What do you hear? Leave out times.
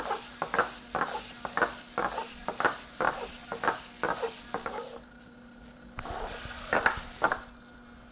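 Servos of an Innovati Mini Hexapodinno hexapod robot driving its legs as it walks.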